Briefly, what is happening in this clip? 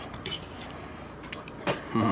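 A fork clinking and knocking against a plate several times.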